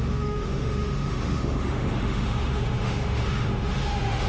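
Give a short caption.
A small engine running steadily, its whine wavering slightly in pitch over a low rumble.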